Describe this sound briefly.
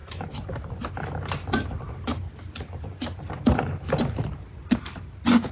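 A whole raw lamb carcass being handled and cut on a large metal tray: scattered knocks and scrapes of meat, knife and bones against the metal.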